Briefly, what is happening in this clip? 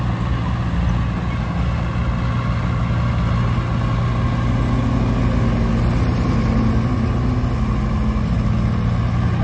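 Small crawler bulldozer's diesel engine running steadily under load as it pushes red soil.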